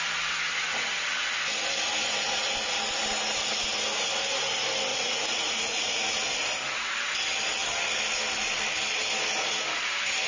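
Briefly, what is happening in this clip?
Ingco angle grinder running against a steel grate, its disc grinding the metal slats in a steady, high grinding noise.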